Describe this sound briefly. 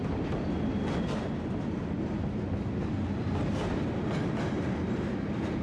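Siemens EuroSprinter electric locomotive hauling a freight train.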